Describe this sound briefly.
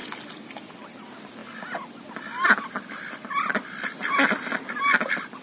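A flock of domestic waterfowl calling repeatedly.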